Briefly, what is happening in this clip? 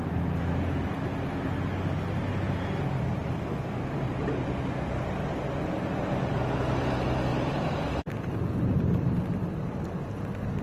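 Heavy rain pouring onto pavement in high wind, over the steady low hum of vehicle engines running.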